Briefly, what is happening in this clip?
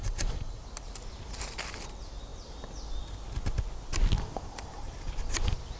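Hunting knife shaving a wooden stick: about a dozen short, irregular scraping snicks as the blade planes slivers off the wood.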